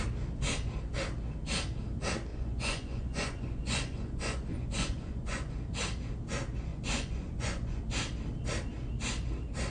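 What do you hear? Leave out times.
Alternate-nostril Kapalabhati breathing.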